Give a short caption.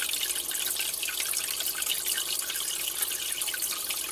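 Aquarium water trickling and bubbling steadily, a fine patter of tiny splashes over a constant hiss.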